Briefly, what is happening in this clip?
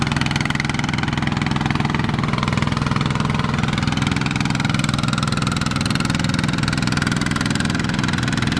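Single-cylinder diesel engine of a two-wheel walking tractor running steadily under load, hauling a loaded trailer through mud.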